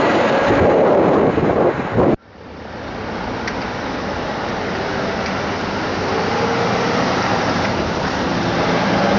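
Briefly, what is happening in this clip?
Scania V8 diesel truck driving, its engine mixed with rushing wind and road noise.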